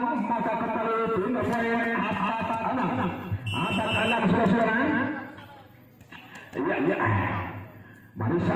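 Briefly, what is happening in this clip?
Speech.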